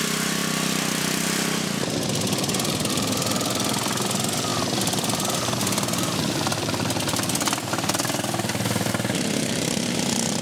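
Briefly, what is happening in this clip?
Engines of racing ride-on lawn mowers running loud under load as they climb a muddy slope.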